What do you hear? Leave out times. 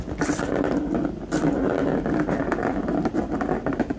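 Plastic ball rolling round the circular plastic track of a Turbo ball cat scratcher: a steady rolling rumble with frequent clicks and rattles as it is flicked around.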